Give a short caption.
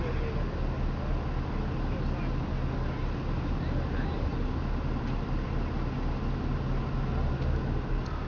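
Idling diesel engines of fire apparatus giving a steady low rumble, with indistinct voices of crews mixed in.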